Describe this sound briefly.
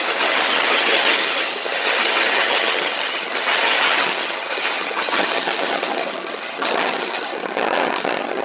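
Freight train wheels clattering over rail joints and pointwork.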